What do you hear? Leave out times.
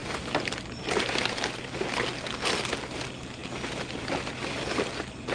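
Plastic trash bags rustling and crinkling in irregular bursts as gloved hands dig through them and pull them open, over a steady low hum.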